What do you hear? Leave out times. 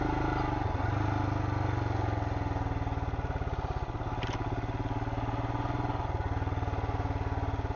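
2020 Royal Enfield Himalayan's 411 cc single-cylinder engine running at low speed as the bike is ridden slowly over a dirt trail, its pitch rising and falling gently with the throttle.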